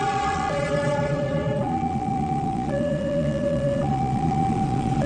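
Two-tone hi-lo siren switching between a lower and a higher pitch about every second, over a steady low rumble.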